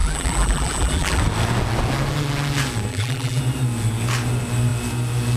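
Tarot T960 hexacopter's electric motors and propellers spinning up for lift-off, a low rumble giving way about one and a half seconds in to a steady, loud hum that wavers slightly in pitch as it climbs.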